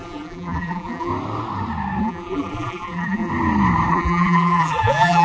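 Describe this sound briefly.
Pickup truck doing donuts: the engine revs up and down over and over while the rear tires squeal continuously on the pavement.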